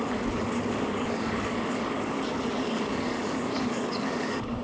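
Steady rushing noise of riding a bicycle along a trail: wind on the microphone and tyres rolling, with a faint steady hum.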